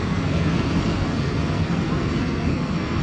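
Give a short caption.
Car driven slowly onto a ferry's vehicle deck, heard from inside the cabin: a steady low engine and tyre hum with a few short knocks from the wheels.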